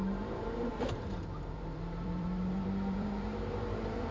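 Car engine accelerating through the gears: its note climbs, drops at a gear change about half a second in, then rises slowly again under load.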